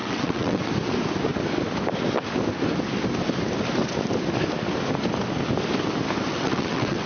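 Wind buffeting the microphone of a camera carried at a jog: a steady, rough rumbling noise with a few faint clicks through it.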